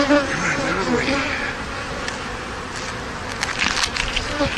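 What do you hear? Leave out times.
Honeybees buzzing around an open hive.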